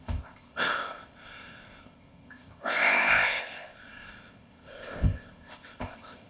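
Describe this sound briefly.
A man breathing hard.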